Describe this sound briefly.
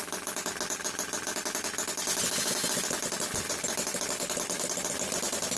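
Miniature brass horizontal model engine being started by hand-spinning its flywheel. A few light clicks.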